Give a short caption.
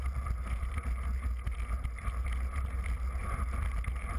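Steady, loud rumble of wind buffeting and trail vibration picked up by a bike-mounted camera while a mountain bike rides down a snowy trail.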